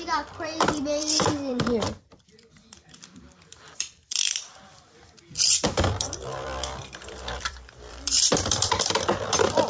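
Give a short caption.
Beyblade spinning tops clicking and clattering against the plastic stadium.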